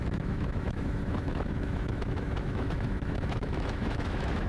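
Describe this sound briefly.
Motor of a MOB rescue boat running steadily at speed, mixed with wind buffeting the microphone and the rush of water off the hull.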